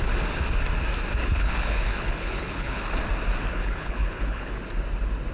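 Breaking surf and whitewater rushing around a sea kayak, with wind rumbling on the microphone; the rush slowly fades.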